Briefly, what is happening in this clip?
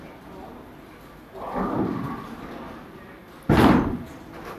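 Heavy bowling ball being turned and set on a ball surface scanner.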